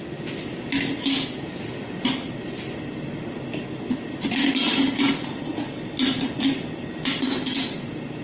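Steel kitchenware clinking: a steel ladle and a steel bowl knock together in a series of sharp metallic clinks, in small groups, the loudest about four and a half seconds in.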